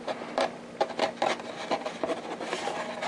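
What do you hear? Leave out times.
Cardboard box insert of a plastic model kit being handled and pulled at by hand: scattered light clicks, rubs and scrapes.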